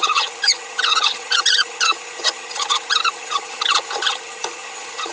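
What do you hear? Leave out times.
Irregular short squeaks of nitrile-gloved hands and flexible plastic cups rubbing against each other as acrylic paint is poured from cup to cup, with a faint steady hum underneath.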